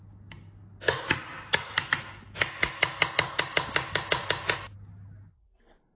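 Kitchen knife slicing raw potatoes against a wooden cutting board: a short irregular burst of cuts, then a fast even run of about five knife strikes a second that stops about four and a half seconds in.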